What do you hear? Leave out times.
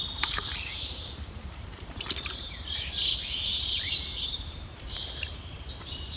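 Small birds chirping and twittering in quick runs of high notes.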